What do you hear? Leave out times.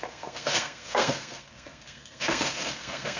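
Plastic shopping bag rustling and crinkling in irregular bursts as items are rummaged out of it.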